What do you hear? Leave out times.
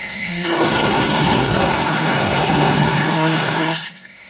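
PROXXON MSG electric carver running with a steady high whine.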